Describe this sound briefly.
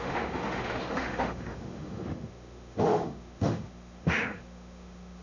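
Fistfight punches.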